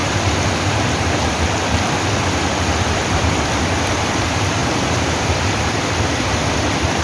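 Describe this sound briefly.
Shallow stream water rushing over a low rock ledge in small cascades: a steady, really loud rush that never lets up.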